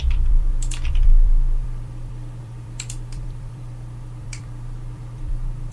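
Computer clicks, about eight short sharp ones scattered irregularly, over a steady low electrical hum.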